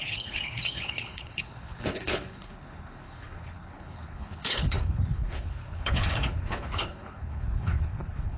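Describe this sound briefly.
Irregular metallic clicks and clanks of hand wrenches working nuts on bolts in a steel sawmill base frame.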